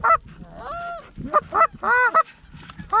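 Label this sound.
goose call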